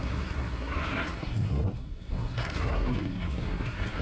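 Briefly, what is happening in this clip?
Downhill mountain bike ridden fast over a dry, rocky dirt trail: steady wind rush on the microphone and knobby tyres rolling over dirt, with frequent knocks and rattles as the bike hits rocks and bumps.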